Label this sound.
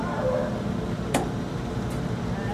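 washing machine door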